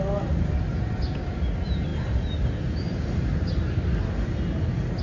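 Outdoor ambience: a steady low rumble, with a distant shout right at the start and scattered short high chirps of small birds.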